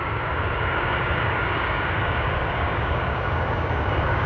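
Jet engines of a Boeing 787-8 Dreamliner (Rolls-Royce Trent 1000s) running at takeoff power on the takeoff roll. A steady jet noise carries a whine that slowly rises in pitch, growing steadily louder.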